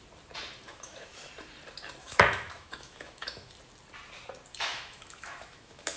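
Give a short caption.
Close-up eating sounds of someone eating by hand: chewing, lip smacks and the tearing of spicy duck meat, with scattered small clicks and taps.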